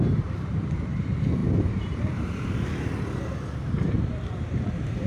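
Road traffic noise: cars and motorcycles passing on a wide road, with the voices of a crowd in the background.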